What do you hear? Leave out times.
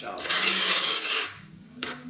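Metal fork scraping and stirring fried rice cakes across a metal griddle tray in several rasping strokes.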